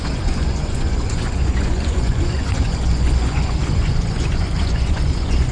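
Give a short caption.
Water running steadily into a tarpaulin-lined frog pond, a continuous pouring splash.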